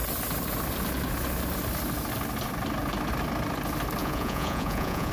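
Tractor diesel engine running steadily under load, driving a rear-mounted post-hole auger as it bores into dry soil, with scattered light ticks over the engine rumble.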